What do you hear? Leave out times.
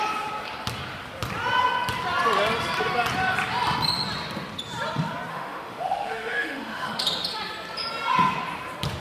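Basketball being dribbled on a hardwood gym floor during live play, with repeated bounces, mixed with voices of players and spectators calling out in a large gymnasium.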